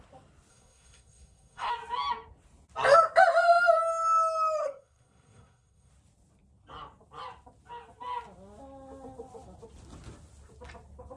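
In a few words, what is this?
rooster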